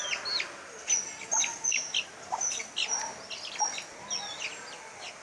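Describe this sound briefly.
An Aseel hen clucking in short, scattered calls, mixed with the high, quick peeps of a young chick.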